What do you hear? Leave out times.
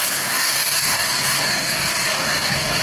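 Large vertical band saw ripping a palm log lengthwise: a steady hissing cut with a few sharp clicks.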